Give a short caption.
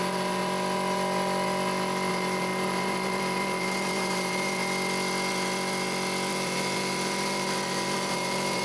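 Electric air compressor's motor and pump running steadily as it refills the tank.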